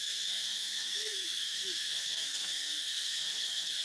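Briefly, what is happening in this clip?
Steady chorus of insects in tropical forest: a continuous high-pitched shrill drone that holds level throughout.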